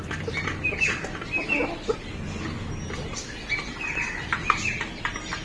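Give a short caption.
Chickens calling softly in clusters of short high chirps, with light clicks of beaks pecking at steel water bowls. A low rumble comes and goes a few times.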